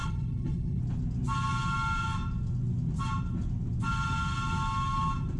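Train air horn sounding a three-note chord in long, long, short, long blasts, the standard grade-crossing signal, over a steady low rumble.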